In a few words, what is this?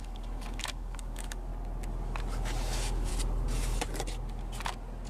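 truck cabin noise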